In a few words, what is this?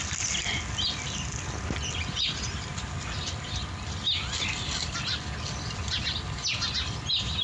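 bird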